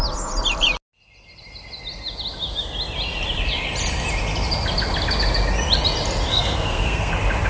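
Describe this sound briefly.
Small birds singing in quick, chirping phrases over a low rumble of wind on the microphone.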